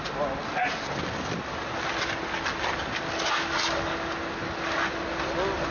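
Several people shuffling on cobblestones and heaving a large carved wooden head over onto its side: scrapes and irregular knocks of wood and feet, with short bits of voice. A steady low hum comes in about one and a half seconds in.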